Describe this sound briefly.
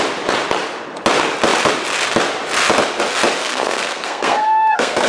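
Fireworks display.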